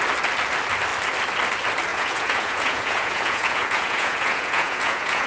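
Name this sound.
audience applause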